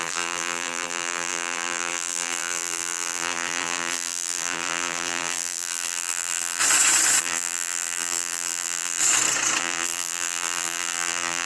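Homemade disc sander, a washing-machine motor spinning a wooden wheel faced with glued-on sandpaper, running with a steady hum. Wood is pressed against the disc, adding a loud sanding hiss that grows louder in the middle.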